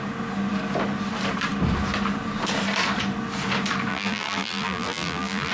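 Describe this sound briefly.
Paper rustling and pages being turned, with light handling noises on a desk, as short irregular rustles and taps over a steady low hum.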